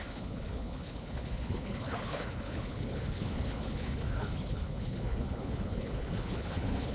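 Steady wind rumble on the microphone, with faint splashing and lapping from a swimmer moving through pool water.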